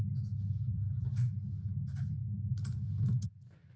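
Irregular clicks of typing on a computer keyboard over a steady low hum, which cuts off suddenly about three and a half seconds in.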